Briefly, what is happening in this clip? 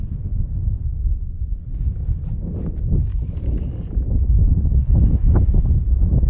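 Wind buffeting the microphone with a steady low rumble.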